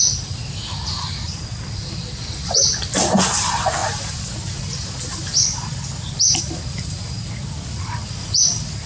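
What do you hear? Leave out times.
Forest ambience.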